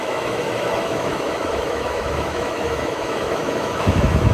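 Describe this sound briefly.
Taiff 2100-watt hair dryer running with a steady whir.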